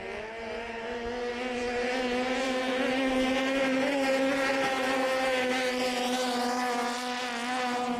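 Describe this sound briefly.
Racing longtail boats' Toyota 5K four-cylinder car engines running hard at speed, a steady high-pitched engine note.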